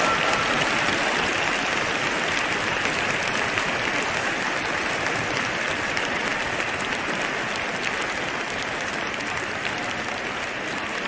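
Arena audience applauding, the clapping slowly growing quieter.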